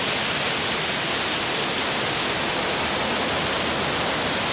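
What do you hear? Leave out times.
A waterfall pouring down rock into a deep plunge pool: a loud, steady rush of falling water that does not change.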